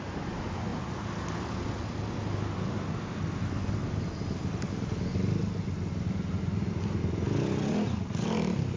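Single-cylinder MZ 250 racer's engine running steadily at idle through its White House muffler, with a brief swell about seven and a half seconds in.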